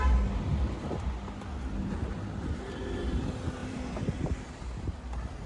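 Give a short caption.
Road traffic.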